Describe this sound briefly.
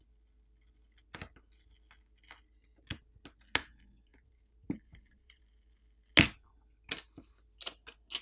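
Realme GT2 Pro's charging-port flex cable being peeled off its adhesive on the metal midframe.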